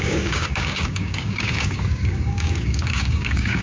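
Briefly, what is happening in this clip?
Cut-open plastic oil jug used as a drain pan, holding used engine oil, being slid out from under a car across a concrete floor.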